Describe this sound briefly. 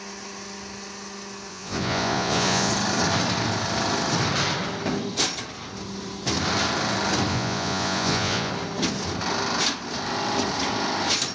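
Hydraulic block-making machine: its pump motor hums steadily.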